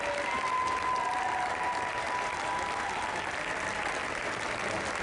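Audience applauding steadily, with a few voices calling out above the clapping.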